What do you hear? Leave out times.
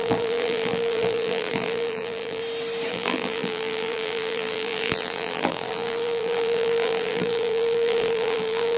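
Numatic Henry vacuum cleaner running steadily with a constant motor whine over a rushing of air, its hose and floor tool worked over carpet. Scattered clicks and knocks come through.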